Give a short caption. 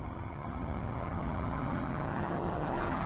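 2018 Ford Fiesta driving past.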